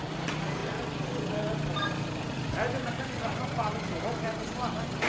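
A small car's engine running at low speed, a steady low hum under general street noise, with indistinct voices of people nearby.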